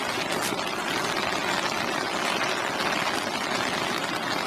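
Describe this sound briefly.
Steady rain falling, an even hiss that holds throughout.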